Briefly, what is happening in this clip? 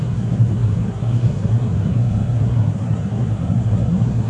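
A steady low rumble of a running engine, with no other sound standing out above it.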